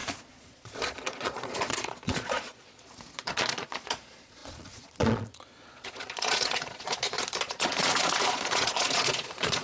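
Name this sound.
plastic bag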